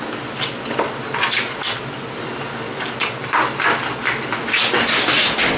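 Close-miked mouth sounds of a person chewing saucy baked chicken wings: scattered short wet clicks and smacks, the sharpest about one and a half seconds in, coming more often in the second half.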